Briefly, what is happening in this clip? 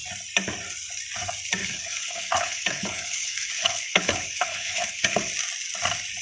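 Cut green beans sizzling in hot oil while a wooden spatula stirs and tosses them in the pan, giving irregular scrapes and knocks over a steady hiss.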